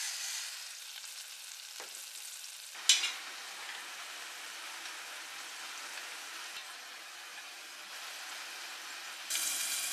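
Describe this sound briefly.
Food sizzling in oil in an enameled cast-iron pot, a steady frying hiss that changes in loudness a few times, with a few sharp clicks of utensils.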